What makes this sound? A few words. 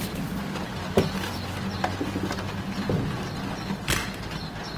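coffee beans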